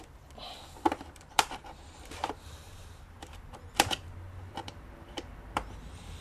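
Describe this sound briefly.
Plastic snap clips on an HP 20-c all-in-one's rear cover clicking and popping as the screwless cover is flexed and pried loose by hand. The clicks come irregularly, singly and in quick clusters.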